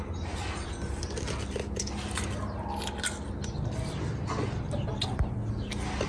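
Children biting and chewing juicy chile-sauced mango slices: wet mouth sounds and scattered soft clicks, with a single sharp thump about five seconds in, over a low steady hum.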